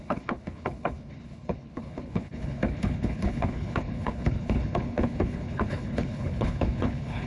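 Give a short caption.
Steel cleaver chopping braised pork and pork skin on a plastic cutting board.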